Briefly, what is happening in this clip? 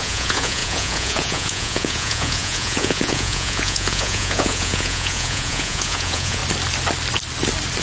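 Steady rain falling, an even hiss with many scattered louder drops tapping close by.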